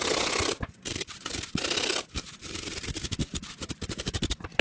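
Coarse 36-grit sandpaper on a block and a coarse wood rasp scraping blue extruded-polystyrene foam, shaping a canopy plug by hand: one long stroke, then a quick run of short scraping strokes.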